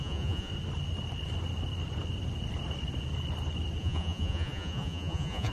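Night insects, crickets, trilling in one steady high-pitched drone, over a low rumble of footsteps and handling noise while walking.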